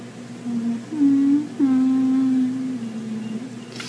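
A woman humming a few notes with her mouth closed, each note held steady and stepping up and down in pitch, the longest held for about a second.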